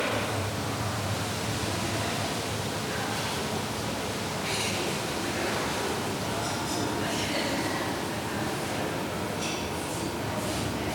backyard of a tenement at Kantstraße. space filled with clank of silverware form a rather decent-sized canteen. hum of a AC unit. rich swoosh of thousand leaves on a big tree. visitors passing towards photo gallery in the entrance nearby. pleasantly warm, drowsy afternoon.